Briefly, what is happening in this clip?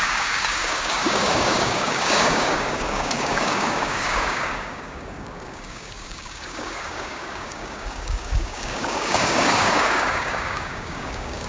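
Lake waves breaking and washing up a pebble beach.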